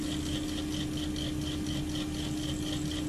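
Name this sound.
crane engine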